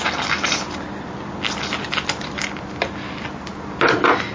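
Scattered clicks and crackles of a jar of sourdough starter and its lid being handled, with a cluster of louder knocks about four seconds in.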